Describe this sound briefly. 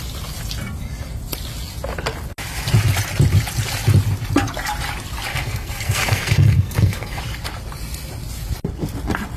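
Water trickling and sloshing as it is poured from a clay pot, with a few light knocks of handling.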